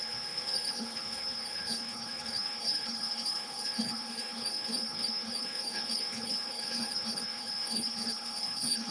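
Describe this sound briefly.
Manual lathe running while a carbide form tool cuts an RTJ ring groove in Inconel: a steady, high-pitched whine from the cut over several steady lower machine tones.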